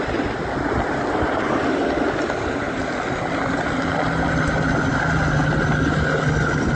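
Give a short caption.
2008 Ford F-450 service truck driving slowly past.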